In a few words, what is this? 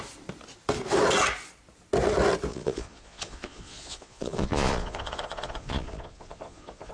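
snow shovel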